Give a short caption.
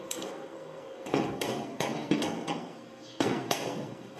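Stick-welding arc crackling in four short bursts as a steel rod is tack-welded, over a steady hum.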